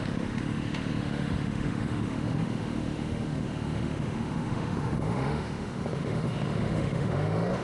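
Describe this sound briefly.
Motorcycle engine running steadily close by.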